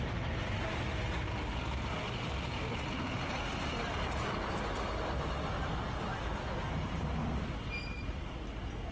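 Heavy dump truck diesel engines running close by: a steady low rumble under a broad hiss, easing off slightly near the end.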